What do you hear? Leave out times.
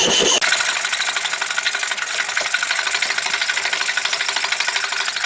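A coping saw cutting through a maple blank.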